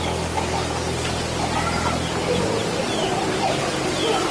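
Birds calling around a village yard: many short high chirps, with lower cooing calls mixed in. A low steady hum stops about two and a half seconds in.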